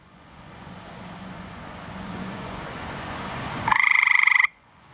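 A male eastern gray tree frog (Hyla versicolor) gives one loud trill of rapid pulses about four seconds in, lasting under a second: its mating call to attract a female. A fainter steady hiss fills the gaps between calls.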